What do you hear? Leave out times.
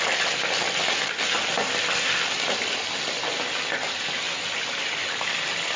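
Raw chicken pieces sizzling and crackling steadily in hot oil in an aluminium karahi, stirred with a wooden spoon.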